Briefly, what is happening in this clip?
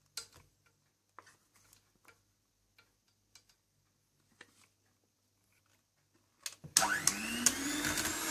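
Electric hand mixer beating mascarpone into whipped egg yolks.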